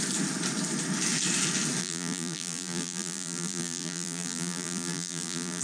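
Steady low background hiss with scattered faint clicks and crackles of small plastic as fingers work at the cap of a little food-colouring bottle.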